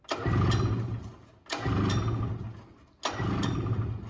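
Rope pull-starter cranking the two-stroke twin engine of a 1978 Polaris Cobra 440 snowmobile: three pulls about a second and a half apart, each a quick run of compression strokes as the engine turns over and dies away. It never fires, which the owner takes for a lack of spark.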